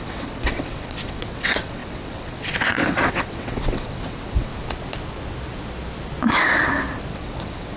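Glossy photobook pages being turned by hand: a few short papery swishes and rustles, the longest about halfway through and again near the end.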